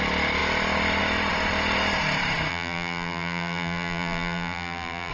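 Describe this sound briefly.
BaltMotors Motard 200 supermoto's 200 cc engine running on the move, its revs rising and falling. The owner reports that this engine ticks now and then, surges and loses pull since a tank of dubious fuel.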